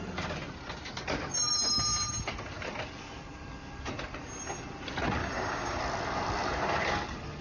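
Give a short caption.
Peterbilt 320 automated side-loader garbage truck running on compressed natural gas, its engine rumbling steadily while the hydraulic arm lifts and dumps trash carts.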